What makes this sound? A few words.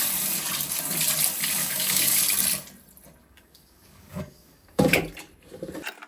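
water tap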